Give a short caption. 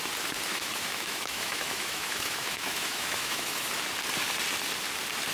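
A steady rain shower falling on rainforest foliage.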